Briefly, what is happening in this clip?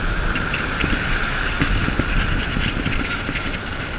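Sportfishing boat's engines running at low speed with water washing along the hull, a steady low rumble and hiss.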